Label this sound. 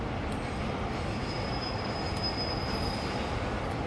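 train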